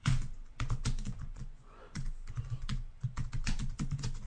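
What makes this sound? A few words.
keyboard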